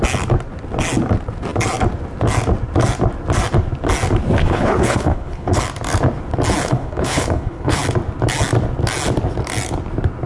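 Hand ratchet on a long extension with a Torx T30 bit, clicking in short bursts about twice a second as it is worked back and forth to back out a large screw.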